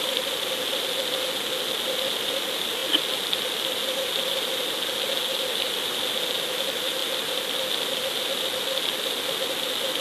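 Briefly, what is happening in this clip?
Steady underwater hiss picked up by a camera sealed in a waterproof housing on a fishing rig deep in the sea.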